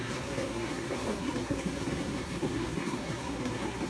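Steady hum and water noise of a saltwater reef aquarium's running pumps and circulating water.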